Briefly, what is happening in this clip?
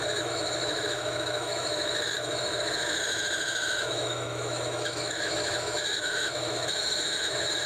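Electric motor switched on, belt-driving a shaft with a steady hum.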